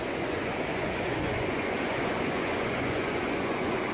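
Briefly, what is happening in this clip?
Swollen river in flood, its fast brown water rushing steadily and churning into breaking standing waves.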